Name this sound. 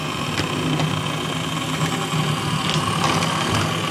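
model locomotive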